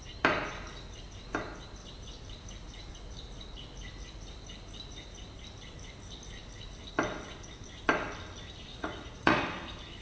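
Glass conical flask clinking against the bench as it is swirled under a burette, six sharp knocks with a short ring: two near the start, then four in the last three seconds.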